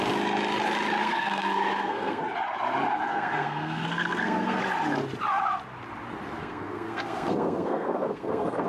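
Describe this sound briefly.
V8 car engine revving hard, its pitch rising and falling, with tyres squealing and skidding on the asphalt during burnouts or donuts. There are two long stretches of hard revving.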